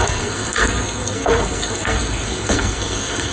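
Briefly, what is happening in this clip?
Wooden spatula stirring and scraping sliced onions, green chillies and curry leaves sautéing in an earthenware clay pot, with irregular light knocks of the spatula against the pot over a faint sizzle.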